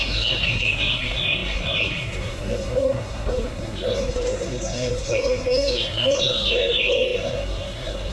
R4 00319-3 FR DawnChorus
Spring dawn chorus in Nice city (3rd file).
I made this recording during a warm spring morning at about 6:45AM (just after sunrise), from the 4th floor of a building located in Nice (South-East of France).
One can hear birds chirping, doves warbling and flying, some cars passing by slowly from time to time, and a happy dog at 4’21’’.
Recorded in April 2022 with a Centrance MixerFace R4R and Rode NT5 MP + NT45O capsules in AB position (about 30cm).
Fade in/out applied in Audacity.
barking, birdsong, blackbird, cars, chirping, great-tit, spring, town, tweet